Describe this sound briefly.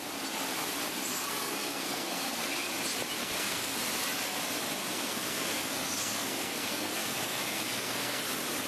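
Dense motorbike and scooter traffic: many small engines running together in a steady, continuous wash of noise.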